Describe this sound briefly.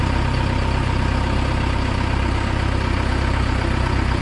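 Truck crane's engine running steadily, driving the hydraulic pump as the outrigger control valve levers are worked.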